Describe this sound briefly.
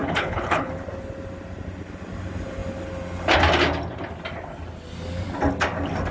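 Komatsu PC210 excavator's diesel engine running steadily under load with a thin steady whine, while several brief louder scrapes and clunks come as the bucket digs into and pushes the soil.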